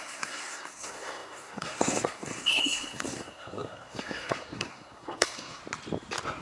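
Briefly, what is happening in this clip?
Open-air sand volleyball courts: background voices of players.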